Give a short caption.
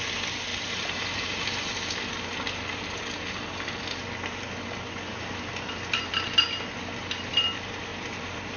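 Beaten egg sizzling in a hot pan of stir-fried pork and onion, a steady frying hiss.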